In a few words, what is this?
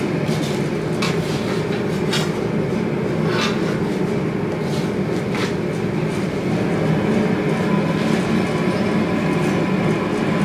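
gas forge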